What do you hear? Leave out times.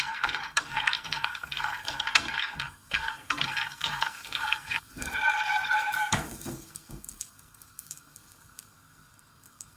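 Almonds and hazelnuts being toasted in a nonstick frying pan on a gas burner, stirred with a wooden spatula: nuts rattling and scraping against the pan, which gives a ringing metallic tone.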